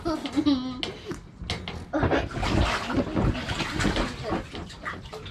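A Frenchton dog mouthing, licking and pawing at a water-filled rubber balloon: a run of irregular wet smacking and clicking noises that fade near the end. A high voice is heard briefly at the start.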